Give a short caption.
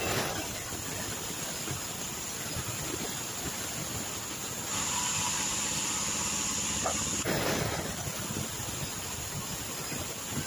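Sawmill band saw running steadily and ripping logs into boards.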